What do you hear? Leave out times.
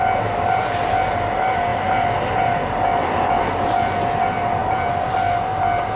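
Level-crossing warning bell ringing in a steady, evenly pulsing tone, the signal that a train is approaching.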